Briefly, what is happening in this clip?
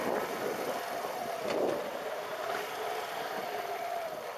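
Motorcycle engine and road noise while riding.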